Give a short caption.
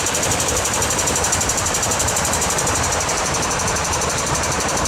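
Two MTR electric trains running through an underground station without stopping, in a loud, steady rush of wheel and running noise with a fast, even rattle and a faint steady whine.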